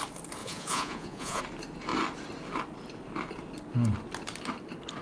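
Mr. Potato crisps crunching as they are bitten and chewed close to the microphone, a string of irregular crisp crunches, with a short low hum about four seconds in.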